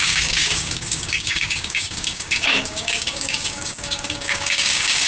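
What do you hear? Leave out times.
Tap water gushing from a hose through a washing machine's water inlet solenoid valve and splashing out of the valve body as the valve is flushed.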